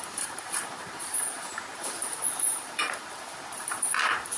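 Flat screwdriver prying at the seam of a glued, screwless plastic phone-charger case: light scraping and clicking, a sharp plastic snap about three seconds in, and a louder crackle a second later as the case comes apart.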